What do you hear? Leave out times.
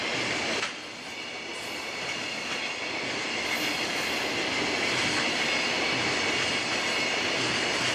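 A JR Freight EF210 electric locomotive and a long train of container wagons rolling past on the track.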